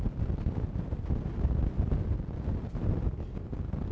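Low, uneven rumbling noise on the microphone, with no clear events.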